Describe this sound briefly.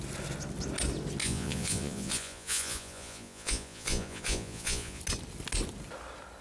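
Tent pegs being hammered into the ground while pitching a shelter: a series of sharp knocks, ending in a quick, even run of about six blows.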